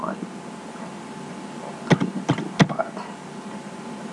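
Computer keyboard keys pressed while typing digits: one keystroke at the start, then a quick run of about four keystrokes about two seconds in, over a steady background hiss.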